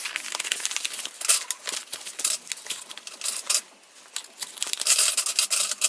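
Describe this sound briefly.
Close handling noise from nail art brushes being slid into the elastic loops of a fabric brush holder in a kit bag: irregular rustling with many light clicks and knocks.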